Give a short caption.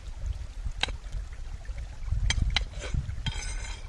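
Knife chopping vegetables on a flat stone.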